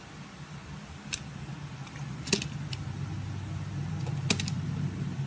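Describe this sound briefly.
A utility knife blade shaving a bar of soap, with scattered crisp crackles and snaps as curls and chunks break away, over a steady low hum.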